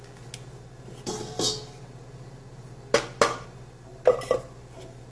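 Knocks and clinks of a food processor bowl and blade against a stainless steel mixing bowl as crumbly dough is tipped out. They come in pairs about a second apart, over a steady low hum.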